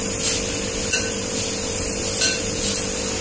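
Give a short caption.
Chopsticks and a spoon clicking now and then against a noodle bowl.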